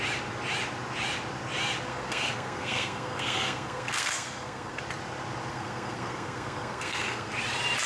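Cordless impact wrench spinning bolts into a truck's leaf spring pack in short trigger pulls, its motor whining up and down about twice a second. Near the end it hammers in longer, louder bursts as the bolts tighten.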